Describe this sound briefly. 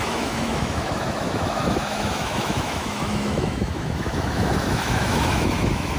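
Small sea waves washing and breaking on a sandy shore, with wind buffeting the microphone.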